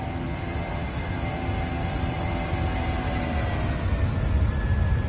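Jet airliner engines at high thrust: a loud, steady rumble with a whine over it that drops slightly in pitch about two and a half to three and a half seconds in.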